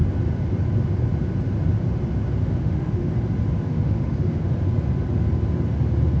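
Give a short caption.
Steady cabin noise of a Boeing 737 MAX 8 in flight, heard from a window seat: a deep, even rush of airflow and CFM LEAP-1B engine noise, with a few faint steady whining tones above it.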